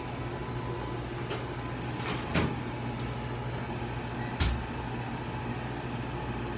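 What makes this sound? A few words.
room noise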